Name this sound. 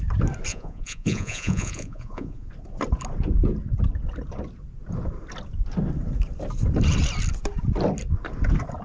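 boat hull water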